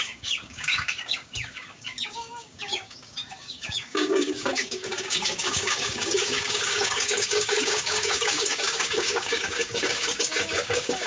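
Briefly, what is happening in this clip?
Water pouring from the spout of a large metal water pot into a plastic jug.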